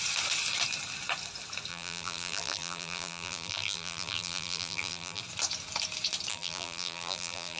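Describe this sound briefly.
Battered chicken feet deep-frying in a wok of hot oil: a steady sizzle with frequent sharp pops.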